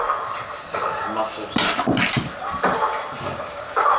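Indistinct talking in the background, with one sharp knock a little under two seconds in.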